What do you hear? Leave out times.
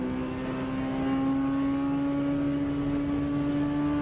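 Honda Civic EK9 race car's four-cylinder engine heard from inside the car, running hard at high revs with the pitch climbing slowly.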